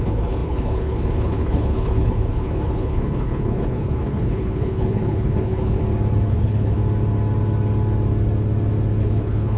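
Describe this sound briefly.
Railway ballast regulating machine's diesel engine running steadily, heard from inside its cab as a loud drone with a deep hum and several steady higher tones.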